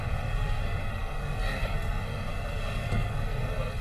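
Room tone: a steady low rumble with a faint even hiss above it, and no voice.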